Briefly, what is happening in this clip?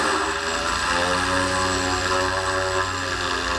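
A single-engine propeller aircraft's engine and propeller running steadily as it rolls along the runway, with a thin high whine above a low rumble of wind on the microphone.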